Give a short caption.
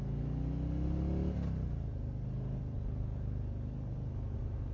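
Milwaukee-Eight 107 V-twin of a Harley-Davidson Street Glide accelerating under throttle from the rider's seat.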